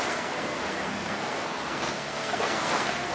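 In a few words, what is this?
ship horn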